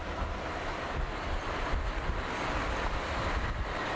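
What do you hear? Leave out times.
Heavy lorries driving past one after another, engines and tyres running, with wind buffeting the microphone.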